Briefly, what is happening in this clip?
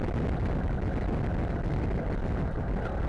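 Sym Wolf 150's single-cylinder four-stroke engine running steadily while riding, largely buried under heavy wind buffeting on the microphone.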